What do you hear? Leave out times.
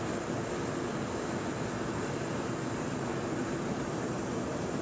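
Twin propane burners of a hot air balloon firing in one long, steady burn that heats the air in the envelope.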